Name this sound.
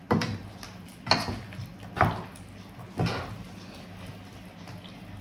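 cooking utensils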